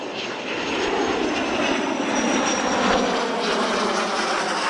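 Steady aircraft engine noise, heard from an airliner's cockpit, fading in over about the first second. A faint high whine drifts slowly down in pitch through it.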